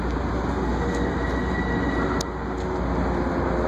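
Long Island Rail Road passenger train at a station platform: a steady rumble with a thin, steady high whine over it, and one brief click a little past the middle.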